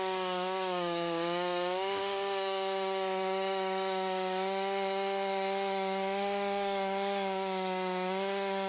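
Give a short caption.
Two-stroke chainsaw with a long 36-inch bar cutting through a large log at full throttle, its engine pitch sagging and recovering as the chain loads up in the wood.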